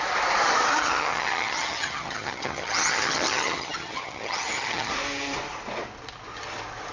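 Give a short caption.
Two electric-powered 1/8-scale RC buggies racing on a dirt track.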